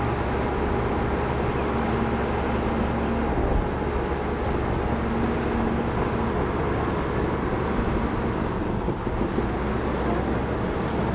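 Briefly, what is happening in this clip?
Crawler bulldozer's diesel engine running steadily.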